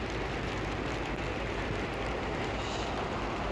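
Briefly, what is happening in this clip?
Steady, even hiss of outdoor street ambience.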